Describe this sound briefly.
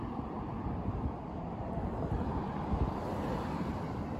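Steady city road traffic: cars and a delivery truck passing on a multi-lane road, their tyre and engine noise swelling and easing as each goes by.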